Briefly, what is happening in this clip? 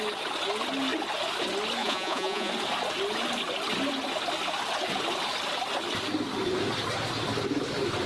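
Steady rush of running water, with short low bird calls now and then.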